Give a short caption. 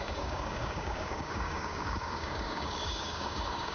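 Steady rush of a small waterfall spilling into a stream pool.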